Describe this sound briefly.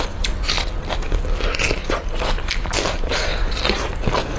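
Close-miked biting and chewing of raw bitter melon rings: a dense, unbroken run of sharp crunches and crackles.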